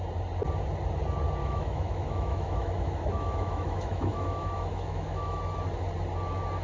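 Cat mini excavator's diesel engine running with its travel alarm beeping about once a second as the machine tracks, and a single knock near the end.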